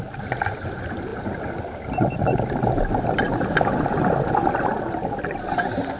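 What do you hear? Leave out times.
Muffled underwater noise heard through a camera's underwater housing.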